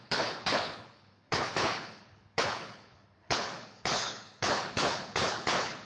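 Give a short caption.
Pistol fired in a rapid string of about a dozen shots, many in quick pairs, each crack trailing into a long echo.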